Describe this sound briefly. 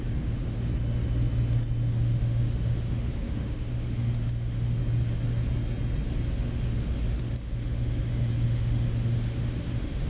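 Steady low hum with an even hiss, the constant background noise of the recording, with a few faint clicks scattered through it.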